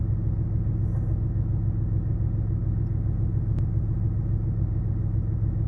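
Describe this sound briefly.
Peterbilt 579 truck's diesel engine idling, heard inside the cab as a steady low drone.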